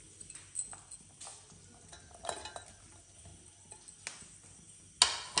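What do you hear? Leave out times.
Irregular clinks and clanks of metal kitchenware: steel pots, a steel mixer-grinder jar and a metal spoon on an iron tawa, some with a short ring.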